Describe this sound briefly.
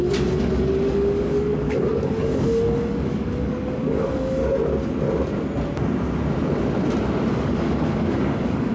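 Kintetsu electric train pulling away and speeding up.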